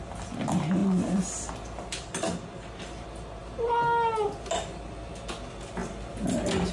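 A cat gives one short meow, falling in pitch, about three and a half seconds in, while held in a wrap with its skin pinched up for a fluid needle. A few faint handling clicks sound around it.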